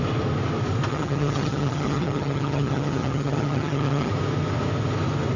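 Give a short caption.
SANY excavator's diesel engine running steadily, heard from inside the operator's cab: a low drone with a steady high whine over it.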